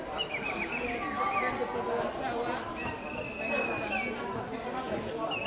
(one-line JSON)
{"title": "Szreniawa, National Museum of Farming - wooden toy booth", "date": "2013-04-27 15:53:00", "description": "a vendor presenting his wooden, hand-made toys. whistles, clappers and knockers.", "latitude": "52.32", "longitude": "16.80", "altitude": "92", "timezone": "Europe/Warsaw"}